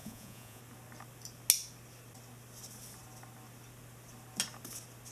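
A utility knife cutting an EVA foam floor mat: a few short scraping strokes and two sharp clicks, one about two seconds in and one near the end.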